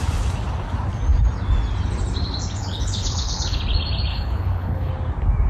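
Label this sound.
bird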